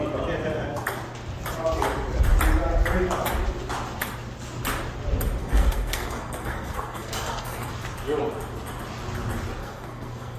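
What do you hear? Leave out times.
Table tennis rally: the ball clicking off the paddles and bouncing on the table in quick, repeated sharp ticks.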